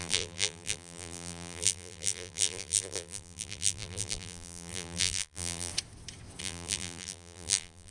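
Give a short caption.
Irregular metallic clinks and rattles of hand tools and bolts being worked on in a car's engine bay, over a steady low background rumble.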